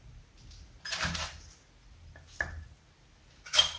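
Steel hex-head lag screws handled and set down on a wooden block: a few faint clinks and taps, the sharpest about three and a half seconds in.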